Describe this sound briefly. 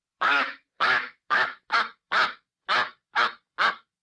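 Duck quacking.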